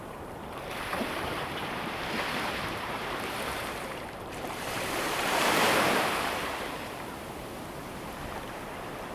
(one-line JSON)
{"title": "烏石鼻漁港, Taiwan - Small fishing port", "date": "2014-09-08 15:02:00", "description": "Thunder and waves, Sound of the waves, Small fishing port, Tourists\nZoom H2n MS+XY", "latitude": "23.23", "longitude": "121.42", "altitude": "7", "timezone": "Asia/Taipei"}